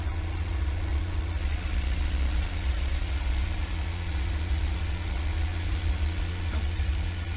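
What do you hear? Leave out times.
Nissan Pulsar N13's four-cylinder engine idling steadily just after start-up, its exhaust now running quieter with the leaking joint replaced by a new extension piece.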